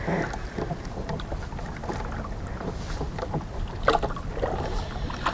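Background sound on a fishing boat on open water: a steady low rumble of water and wind, with a few short knocks and clicks, the loudest about four and five and a half seconds in.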